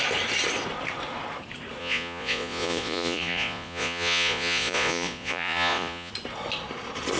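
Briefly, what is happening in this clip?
Two people slurping hot soup from bowls.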